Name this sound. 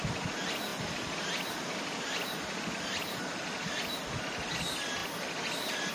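animal call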